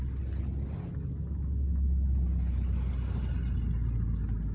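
Car being driven, heard from inside the cabin: a steady low engine and road rumble that grows a little louder about one and a half seconds in.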